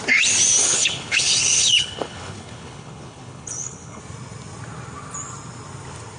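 Two shrill, harsh animal calls, each just under a second long, one right after the other, then two faint high chirps a few seconds later.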